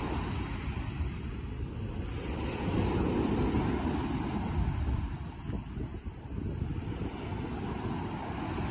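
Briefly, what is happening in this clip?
Small waves breaking and washing up a sandy beach.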